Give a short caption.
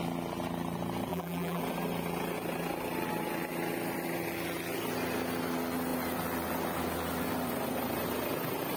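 Light skid helicopter coming in to land: its rotor and engine run steadily, with a rushing wash of air that grows as it nears the ground and settles.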